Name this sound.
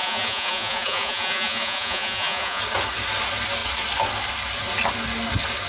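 cooking food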